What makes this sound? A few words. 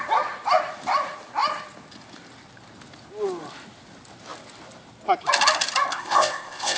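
dog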